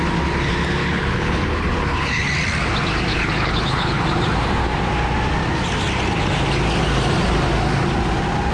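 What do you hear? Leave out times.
Go-kart engine heard from on board during a race. Its pitch climbs and drops over and over as the kart speeds up and slows through the corners.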